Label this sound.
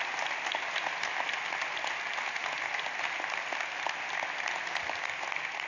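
crowd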